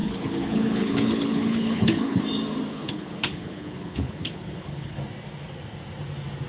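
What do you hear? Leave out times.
Low engine hum of passing motor traffic that swells and fades.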